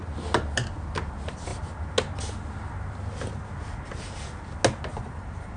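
Screwdriver turning out screws from the plastic steering column shroud: scattered light clicks and taps of the tool against the screw heads and plastic, with a sharper click about five seconds in.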